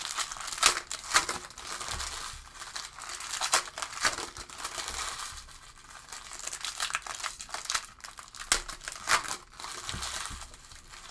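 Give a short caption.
Foil wrappers of trading-card packs (2016-17 Panini Select Soccer) crinkling and tearing as they are opened by hand, in irregular crackles with a few soft knocks.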